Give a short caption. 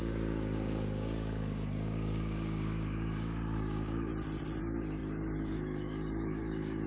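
Yamaha YZF inline-four sportbike with an aftermarket Coffman's exhaust idling steadily and loudly, its pitch holding almost level throughout.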